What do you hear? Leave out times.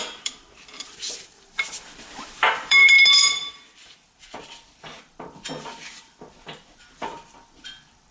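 Steel parts and spacers clanking and clinking on a hydraulic shop press as they are handled and repositioned.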